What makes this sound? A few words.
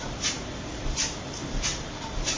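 parakeet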